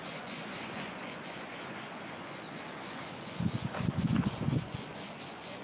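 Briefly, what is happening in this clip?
Crickets chirping in a steady, high, pulsing chorus.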